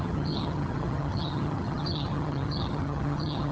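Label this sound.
bird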